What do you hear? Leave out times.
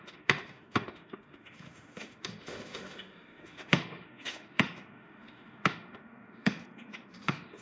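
Basketball bouncing on a concrete driveway.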